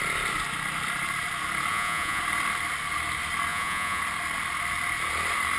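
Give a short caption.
Dirt bike engine running while the bike is ridden.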